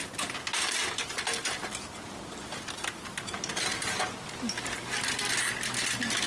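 Aluminium hand truck being tilted and pulled back over paving stones, its metal frame giving faint light clinks and rattles with a few separate knocks.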